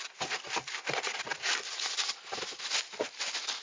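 Dry fallen leaves rustling and crackling in quick, irregular small clicks.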